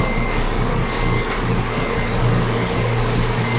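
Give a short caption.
RC scale truck's sound module playing a steady diesel engine running note.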